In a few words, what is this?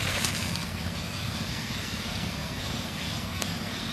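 leaf rustling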